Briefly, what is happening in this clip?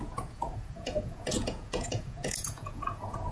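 Computer mouse clicking at irregular intervals, faint and sharp.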